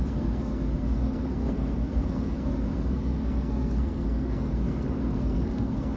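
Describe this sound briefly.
Steady low rumble with a constant hum, unchanging in level.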